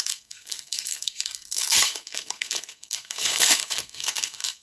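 Foil wrapper of a Pokémon trading-card booster pack crinkling and being torn open by hand: a run of sharp crackles, with a louder one about two seconds in.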